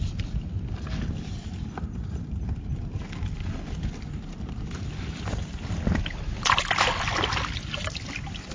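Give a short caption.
Wet mud squelching and sloshing as a person moves barefoot through a mangrove mudflat.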